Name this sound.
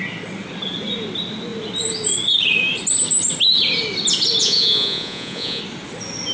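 bird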